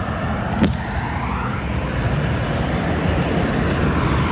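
Cars driving past close by: steady tyre and engine noise of passing road traffic, with one brief click about a second in.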